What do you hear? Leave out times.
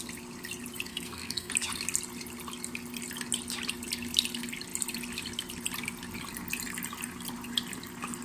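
MOSPRO pet water fountain running continuously, water trickling and dripping from its flower-shaped spout into the basin. A steady low hum from its pump sits under the trickle.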